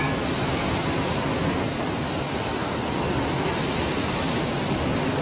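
Loud, steady rush of a storm-tossed sea: wind and breaking waves with no distinct crashes standing out.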